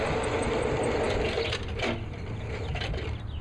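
Märklin Maxi gauge 1 model train running past, with the steady whir of its electric motor and gearing and its wheels on the rails. There is one sharp click about one and a half seconds in.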